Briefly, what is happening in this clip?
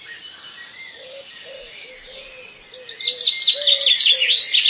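Birdsong.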